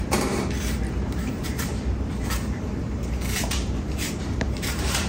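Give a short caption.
Hand-held vegetable peeler cutting the skin from an apple.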